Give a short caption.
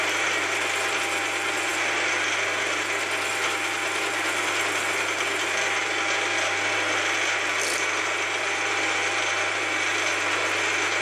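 Milling machine running steadily, drilling a 4.2 mm tap hole for an M5 thread in a steel bar, with a constant hum and a thin steady tone over the noise of the machine.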